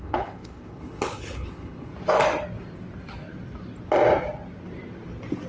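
Flour bag rustling and crinkling as flour is tipped into a small plastic measuring cup: a handful of short rustles, the sharpest about four seconds in.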